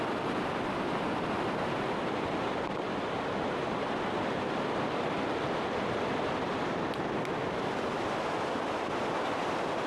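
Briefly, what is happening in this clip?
Steady rushing of running water, a mountain stream or river.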